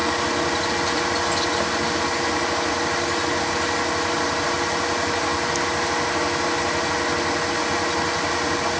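Steady mechanical hum with several unchanging tones, from a running machine such as a fan or air conditioner, with a few faint ticks.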